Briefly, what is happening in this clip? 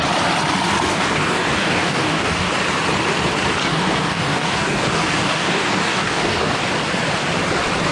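Waterfall: a steady, loud rush of water falling and splashing over rocks.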